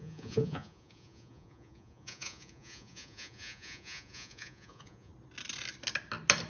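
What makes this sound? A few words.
kitchen faucet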